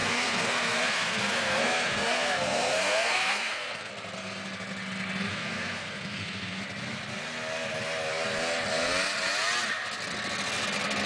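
Snowmobile engine revving with rising and falling pitch as the sled pulls away, dropping in level as it runs off across the snow, then growing louder again as a snowmobile rides back close.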